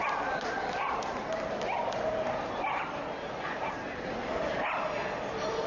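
A dog barking five short, sharp times, about a second apart with a longer pause before the last and loudest bark, over a background of voices.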